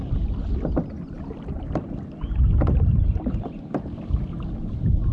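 Wind buffeting the microphone over water lapping at a kayak's hull, with scattered light clicks and knocks.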